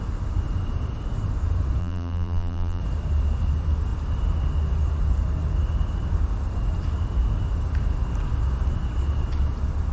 city park, Maribor - saturday night city hum and crickets